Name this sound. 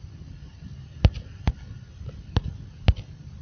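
phone typing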